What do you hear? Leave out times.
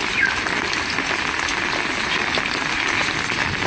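Heavy rain falling, a steady hiss thick with the crackling patter of individual drops.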